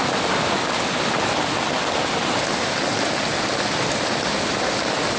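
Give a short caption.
Steady rain falling on dense leafy vegetation, an even, unbroken hiss of drops.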